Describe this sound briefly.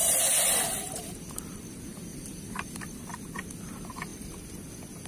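Water poured from a canteen into a steel cooking pot.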